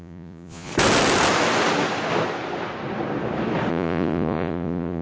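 Close lightning strike: a sudden sharp thunderclap about half a second in, followed by a rolling rumble that slowly fades and swells again briefly near the end.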